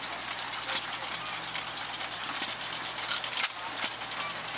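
Sandwich single-cylinder hit-and-miss engine running, with a sharp firing stroke every second or so at uneven spacing between coasting strokes.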